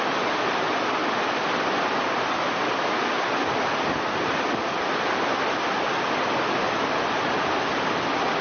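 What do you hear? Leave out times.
Steady rushing noise of running water, with no single sound standing out.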